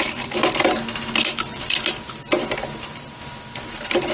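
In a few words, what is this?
metal handling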